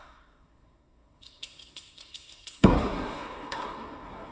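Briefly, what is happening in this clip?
A brazing torch being lit: a quick run of about eight igniter clicks.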